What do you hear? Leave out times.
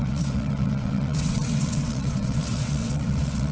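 Steady low mechanical hum running unchanged throughout.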